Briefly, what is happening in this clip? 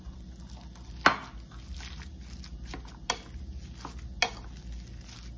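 Spatula mixing raw ground beef in a glass bowl: soft squishing of the meat, broken by several sharp taps of the spatula against the glass.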